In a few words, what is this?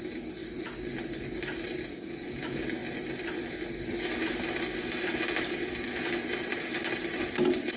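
vinyl record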